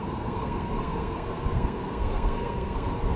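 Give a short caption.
Steady wind noise on the microphone, a low rumbling hiss.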